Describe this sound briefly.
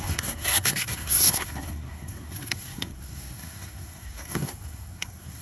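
Plastic-wrapped golf trolley frame pulled out of its foam packing insert.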